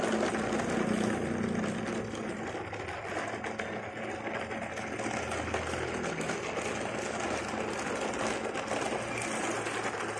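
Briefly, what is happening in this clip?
Plastic toy dump trucks tied in a line, dragged by a string over gravel and concrete, their wheels and bodies rattling steadily.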